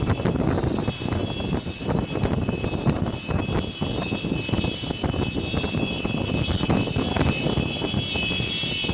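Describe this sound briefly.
Vehicle engines and road noise.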